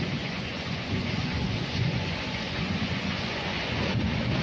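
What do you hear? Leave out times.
Heavy rain pouring steadily onto a flooded street, with cars and motorbikes splashing through the standing water. Low rumbles swell up now and then.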